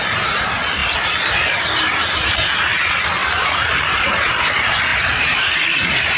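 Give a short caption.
HO-scale model train running on sectional track, making a steady hissing, rolling noise that swells and fades over the stretch.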